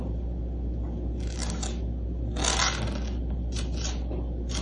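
Fingernails scratching and tapping on a wooden tabletop in several short strokes, the loudest about halfway through, over a low steady hum.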